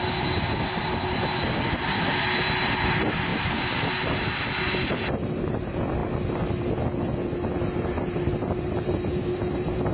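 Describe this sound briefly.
Boeing 747 jet engines running as the airliner taxis.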